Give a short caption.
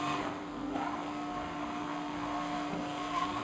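Evashred Panther industrial shredder running with its force-feed hopper, a steady machinery hum as a foam bale is fed into the cutters.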